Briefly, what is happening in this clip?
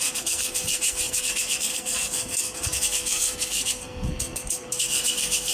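Wire whisk scraping round inside a fine stainless-steel mesh sieve, pushing cocoa powder through in quick, even strokes.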